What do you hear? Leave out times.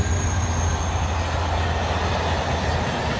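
A freight train passing close by.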